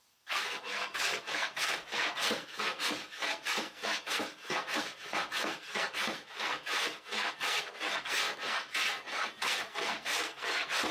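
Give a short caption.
Hand plane shaving across a wooden board to flatten out twist.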